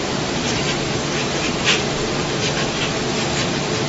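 Floral tape being stretched and wrapped around a wire flower stem: faint rubbing and crinkling, a few soft scratchy strokes over a low room hum.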